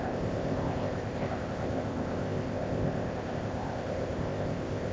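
Steady drone of a ferry under way: engine hum mixed with rushing water and wind noise, unchanging in level.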